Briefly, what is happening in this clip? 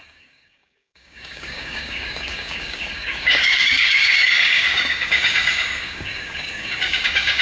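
Oriental pied hornbills calling in sharp, loud runs of rapid 'kek-kek-kek' notes.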